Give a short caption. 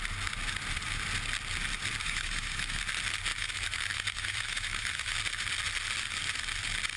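Steady rush of wind over a camera mounted outside a car beside its front wheel, mixed with the hiss of the tyre running through water on a wet track at speed.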